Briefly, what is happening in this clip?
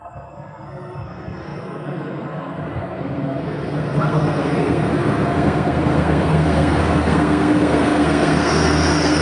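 A heavy vehicle passing close by.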